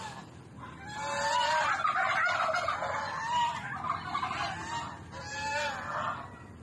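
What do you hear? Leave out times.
Guinea fowl calling.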